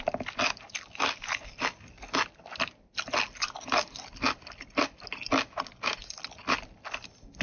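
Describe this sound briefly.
Close-miked eating of Korean ramyeon with dumplings and rice cakes. Quick chewing runs throughout.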